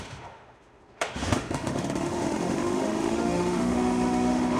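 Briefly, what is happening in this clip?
Old two-stroke outboard motor being pull-started: a series of starter-rope pulls with the engine coughing.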